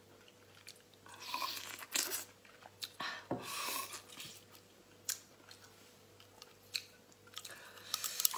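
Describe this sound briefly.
Close-up eating sounds: wet chewing of lobster meat, and the crackle and snap of a cooked lobster's shell being pulled apart by hand, with sharp clicks scattered throughout.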